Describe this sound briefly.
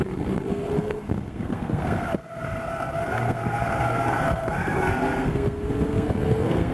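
Mazda MX-5's four-cylinder engine running hard at high revs while its tyres squeal in long, wavering tones through hard cornering on the autocross course.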